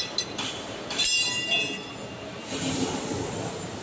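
A steel roller on a roll forming machine is shifted along its steel shaft: a few light metal clicks, then, about a second in, a loud steel-on-steel scrape with a high ringing that fades within a second, followed by a softer rasp.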